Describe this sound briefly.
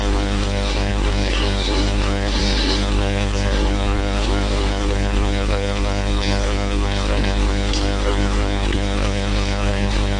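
Steady electrical mains hum with a constant hiss, the recording's own background noise, with faint scattered clicks and rustles now and then.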